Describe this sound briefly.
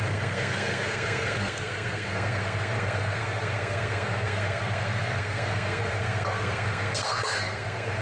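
Wooden spatula stirring greens in a steaming wok on a gas burner, over a steady low hum. There is one sharp clink of the pan late on.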